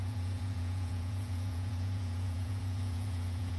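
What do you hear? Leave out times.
Steady low hum of an idling engine with a fainter higher tone above it, over an even hiss; it holds level without any change.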